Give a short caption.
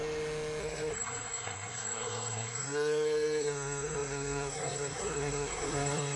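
Brushless electric motor and propeller of an FPV model plane, heard from the onboard camera, whining at a steady pitch under constant throttle.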